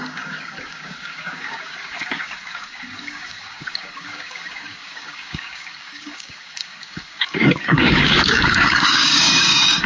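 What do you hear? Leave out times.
Scuba diver's regulator breathing underwater.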